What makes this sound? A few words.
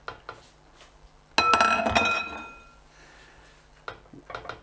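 glass lid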